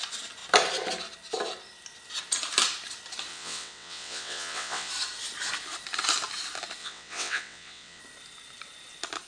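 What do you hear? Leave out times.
Hands unpacking a Beyblade toy: irregular clicks, clatter and rustling of plastic packaging and parts.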